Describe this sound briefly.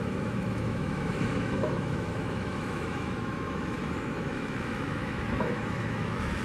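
Steady low engine rumble from distant machinery under an even outdoor background noise, with no sharp events.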